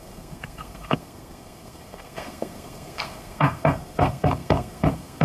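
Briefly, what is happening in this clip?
Mallet tapping the cylinder liners of a Skoda 105 engine down into the block, seating them on their copper sealing rings. Faint clicks of handling.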